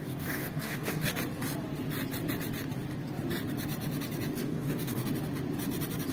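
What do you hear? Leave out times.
Felt-tip marker scratching on paper in many short, quick strokes as the letters are coloured in, over a steady low hum.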